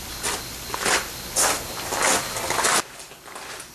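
Footsteps on a gravel path, about five steps a little over half a second apart, getting louder as the walker comes closer; they cut off abruptly about three seconds in.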